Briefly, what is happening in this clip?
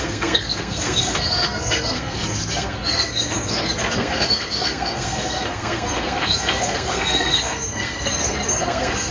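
Heavy construction machinery at work: a steady engine noise mixed with many short, high-pitched metallic squeaks.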